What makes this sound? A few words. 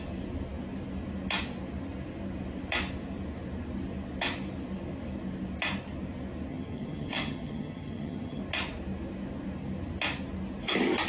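metronome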